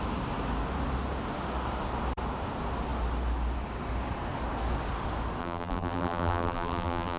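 Steady road traffic and street noise with a low rumble. The sound drops out for an instant about two seconds in.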